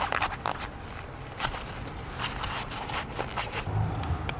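Irregular scrapes and clicks of hand work, thickest about a second in and again mid-way, over a low steady hum.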